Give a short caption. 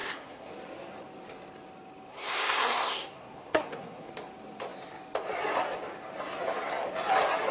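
A metal ladle scrapes and knocks against the side of a large aluminium pot while it stirs freshly curdled milk as the chhena separates from the whey.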